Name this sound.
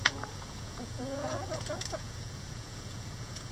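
chickens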